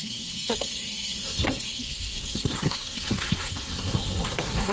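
A kayak moving across calm water: light water sounds and a few short knocks on the hull, over a steady high chirring of insects.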